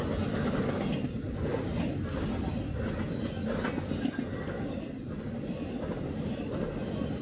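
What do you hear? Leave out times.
Empty intermodal double-stack well cars of a freight train rolling past close by: a steady rumble of steel wheels on rail, broken by frequent clacks and clanks from the empty cars.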